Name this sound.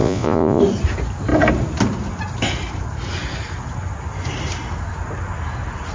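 battery terminal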